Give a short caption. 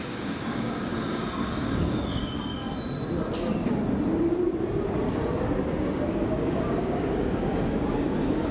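R46 subway train running into the station over steel rails.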